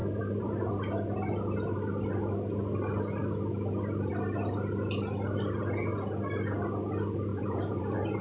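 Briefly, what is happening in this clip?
A steady low hum with a thin, faint high-pitched whine above it, unchanged throughout.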